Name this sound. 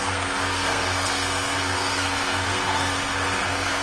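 background noise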